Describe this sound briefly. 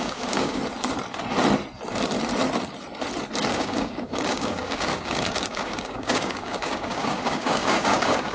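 Compost and garden soil being emptied from plastic bags into a raised bed and spread by hand.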